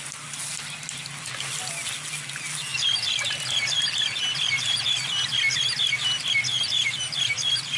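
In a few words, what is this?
spoon and strainer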